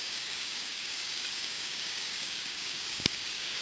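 Rain falling on a cellular polycarbonate roof, heard from inside as a steady hiss, with a single sharp click a little after three seconds in.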